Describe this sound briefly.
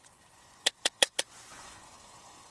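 Liquid poured from a plastic bottle into a pot of cooking vegetables on a Trangia camping stove, splashing and trickling in.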